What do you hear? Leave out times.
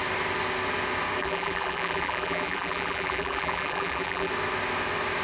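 Steady engine drone of idling construction machinery: a constant noise with a few steady humming tones, unchanging throughout.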